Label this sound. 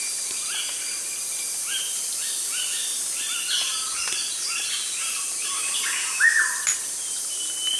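hoe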